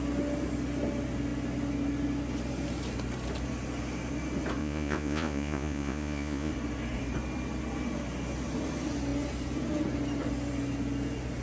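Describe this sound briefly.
Hyundai hydraulic excavator's diesel engine running steadily under working load.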